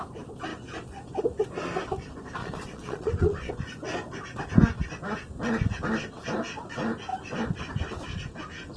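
Ducks quacking: many short, overlapping calls one after another, loudest around the middle.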